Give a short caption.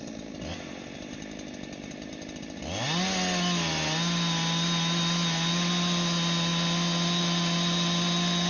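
A ported Neo-tec NH 872 two-stroke chainsaw (an MS380 clone) runs at full throttle through a large log.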